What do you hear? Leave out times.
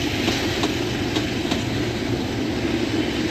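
Covered hopper wagons of a freight train rolling past close by: a steady rumble with rapid clicks and clatter of the wheels over rail joints. A faint wheel squeal comes and goes as the wagons take the curve.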